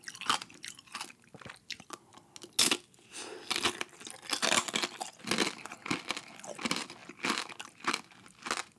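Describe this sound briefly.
Close-miked crunching and chewing of strawberry tanghulu: the hard candied-sugar shell cracking between the teeth in many sharp crisp crunches, one after another, with chewing in between.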